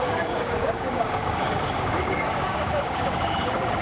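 Loud, busy street traffic with a sustained wailing tone that slides slowly down in pitch over the first couple of seconds, then holds with a fast flutter.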